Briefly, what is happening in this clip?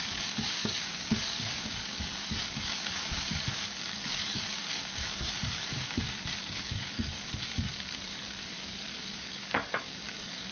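Eggplant, pork strips and green peppers sizzling in a frying pan while a spatula stirs them, with a couple of sharp knocks of the spatula on the pan.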